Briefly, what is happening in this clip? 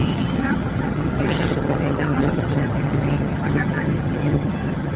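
A vehicle's engine running steadily while moving, with wind noise on the microphone. Short high tones sound now and then over it.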